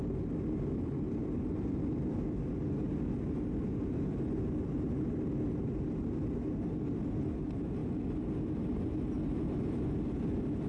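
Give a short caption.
Boeing 757-200 cabin noise during the climb after takeoff: a steady, loud, low drone of the jet engines at climb thrust and the rush of air past the fuselage, heard inside the cabin.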